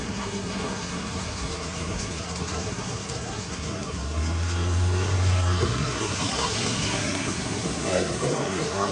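Street ambience with a motor vehicle's engine running close by: a steady low hum that swells loudest about four and a half to five and a half seconds in. Passers-by are talking near the end.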